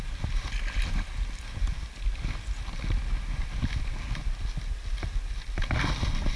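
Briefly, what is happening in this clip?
Steady low rumble of wind and handling noise on an action camera's microphone.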